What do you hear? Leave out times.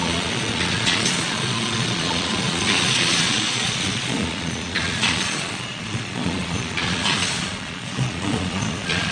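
Wire mesh welding machine running: a steady mechanical rumble broken by repeated short hisses.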